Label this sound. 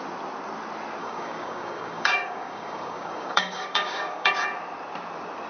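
skimmer clinking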